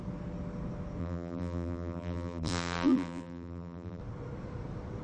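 A loud, sudden bang about halfway through, followed at once by a second, shorter knock, over a faint steady hum.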